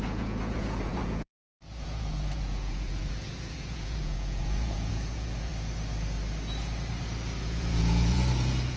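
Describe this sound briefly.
Heavy-equipment diesel engine running and revving up and down in repeated surges.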